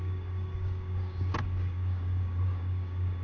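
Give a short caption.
A steady low hum, with scattered sharp clicks of a computer mouse and keyboard keys as drawing commands are entered.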